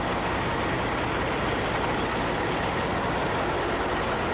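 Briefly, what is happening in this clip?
Idling diesel engines of heavy semi trucks, a steady low engine sound that runs on evenly without change.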